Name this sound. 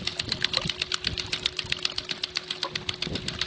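fishing rod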